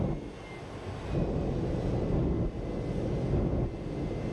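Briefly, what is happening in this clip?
Jet semi truck's turbine engine running loud, with a steady high whine over a dense rushing roar.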